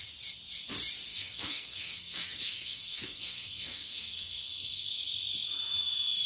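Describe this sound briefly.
Insects calling.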